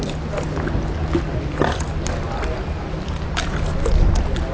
赤崁遊客碼頭, Baisha Township - In the dock
In the dock
Zoom H6 +Rode NT4
Penghu County, Baisha Township